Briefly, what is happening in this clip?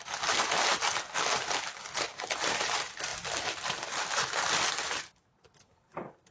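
Clear plastic packaging bag crinkling and rustling as it is handled and opened.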